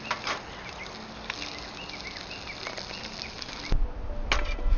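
Small birds chirping over and over in the background, with a couple of light clicks of tableware. About four seconds in, the sound turns louder, with a low rumble and sharp clinks of a metal bowl and chopsticks that ring on briefly.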